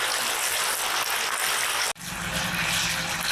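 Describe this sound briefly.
Pieces of masala-coated leather jacket fish sizzling steadily in hot oil in a large iron kadai.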